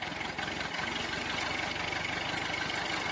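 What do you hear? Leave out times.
Tractor diesel engine sound, running with a knocking chug.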